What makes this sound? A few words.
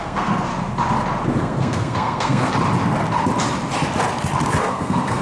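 horse hooves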